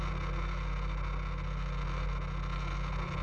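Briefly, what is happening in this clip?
Motorboat engine running steadily under way, a constant low drone that holds the same pitch throughout.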